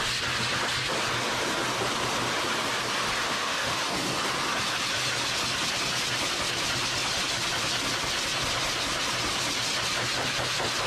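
High-velocity grooming dryer blowing air through its hose and nozzle into a dog's thick wet coat: a steady, loud rush of air over a low motor hum.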